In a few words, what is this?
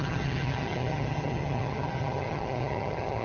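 freight train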